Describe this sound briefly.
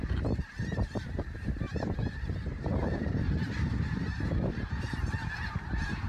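A large flock of snow geese calling all at once: a dense, continuous din of overlapping honking calls from many birds in flight and lifting off a field. An irregular low rumble runs beneath the calls.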